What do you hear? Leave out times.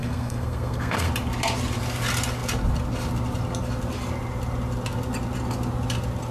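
Sparse small metallic clicks and clinks of tools and parts being handled while soldering new capacitors onto a circuit board.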